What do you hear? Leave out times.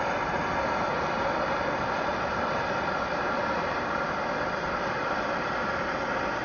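MAPP gas torch burning with a steady, loud hiss as it heats an aluminum condenser coil joint to braze a refrigerant leak.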